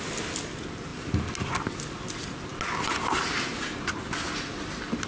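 A few light taps and then three sharp clicks close together about two and a half seconds in, over quiet room tone.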